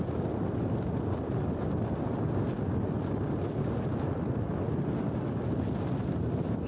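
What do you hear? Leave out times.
Steady wind rush buffeting the microphone on a moving motorcycle, mixed with the motorcycle running along the road.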